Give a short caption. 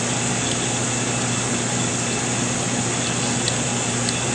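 Steady fan and machinery hum with a constant low drone underneath.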